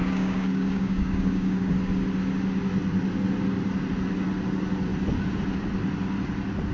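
Self-propelled forage harvester and a tractor pulling a silage trailer at work, chopping wilted grass and blowing it into the trailer. Their engines and the chopper make a steady drone with a low rumble.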